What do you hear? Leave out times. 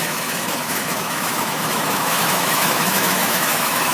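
Marx tinplate toy diesel trains running on the layout: a steady metallic clatter and whir of wheels on tin track and small electric motors.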